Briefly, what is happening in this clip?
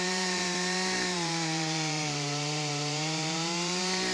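Two-stroke chainsaw idling.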